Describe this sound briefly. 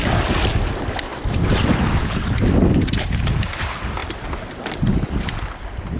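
Strong, gusty wind buffeting the camera's microphone in uneven surges, with scattered knocks and rustles as the blown-over camera and tripod are handled.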